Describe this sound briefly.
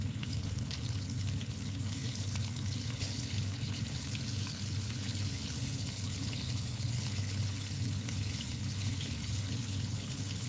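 Battered apple slices sizzling and crackling steadily as they shallow-fry in hot oil in a nonstick pan, with a fork and spatula now and then scraping and turning them. A steady low hum runs underneath.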